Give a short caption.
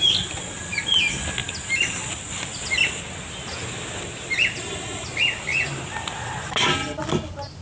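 Birds chirping and a chicken calling, with a few sharp clicks standing out.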